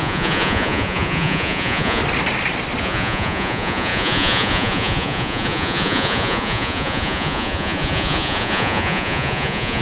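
Maruti cars circling on the vertical wooden wall of a well-of-death arena: a steady, loud rumble of small engines and tyres running on the planks. It swells a few times as cars pass close by.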